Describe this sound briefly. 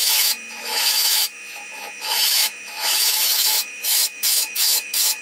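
Grizzly 3 hp lathe running with a steady motor whine that rises briefly as it comes up to speed, while sandpaper is pressed against the spinning box elder bowl in a series of hissing strokes. The first strokes are long.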